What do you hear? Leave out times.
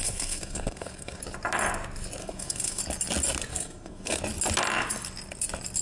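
Hands handling and opening a cardboard trading-card box: irregular bursts of rustling, scraping and crinkling.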